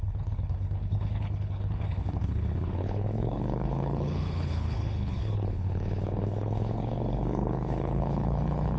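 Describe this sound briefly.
Morgan 3 Wheeler's air-cooled V-twin engine, heard from the cockpit. It slows and settles to a steady run while stopped.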